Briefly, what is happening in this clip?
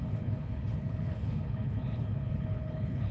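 Electric commuter train running along the track, heard from inside the carriage: a steady low rumble of the wheels on the rails with a faint steady whine over it and a few light clicks.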